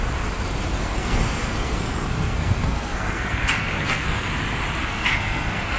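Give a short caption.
Roadside traffic noise with a large diesel bus engine running close by, a steady low rumble.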